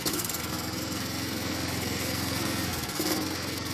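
Briggs & Stratton engine of a Mountfield HP470 petrol rotary lawnmower, pull-started by its recoil cord and catching at once, then running steadily. About two and a half seconds in its speed sags briefly and picks up again.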